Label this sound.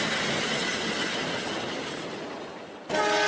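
train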